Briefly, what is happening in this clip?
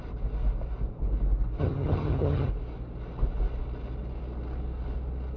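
Car cabin noise while driving on a city street.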